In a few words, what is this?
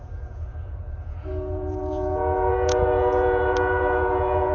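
train horn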